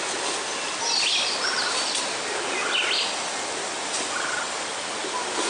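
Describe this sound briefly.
Wild birds calling: scattered short high chirps and a few quick falling whistles over a steady faint outdoor hiss.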